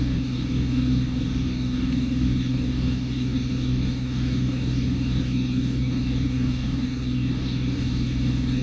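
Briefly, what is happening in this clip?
Cessna 210's six-cylinder piston engine and propeller droning steadily in flight, an unchanging low hum with no change in pitch or power.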